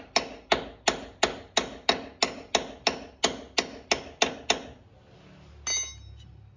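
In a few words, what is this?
hammer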